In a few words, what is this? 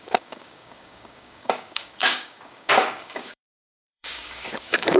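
crossbow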